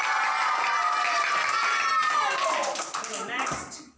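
A group of children shouting together in one long, held cry, with hand claps through it; the cry falls away shortly before the end.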